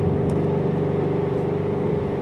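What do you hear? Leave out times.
A steady low mechanical hum made of several held tones.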